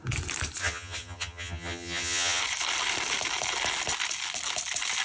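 Small plastic diamond-painting drills clicking and rattling against a plastic tray and zip bag, with the bag crinkling. A few separate clicks come first; from about two seconds in, a dense rustle of many tiny clicks follows as the drills are poured.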